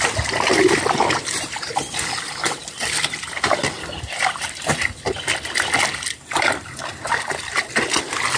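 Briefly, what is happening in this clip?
Hoes chopping into wet clay soil and slapping mud, with squelching and water sloshing in the flooded furrows, as irregular chops and splashes.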